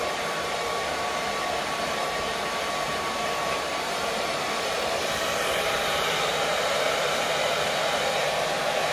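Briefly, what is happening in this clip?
Hair dryer running steadily: an even rushing blow of air with a thin, steady whine in it, swelling gently now and then.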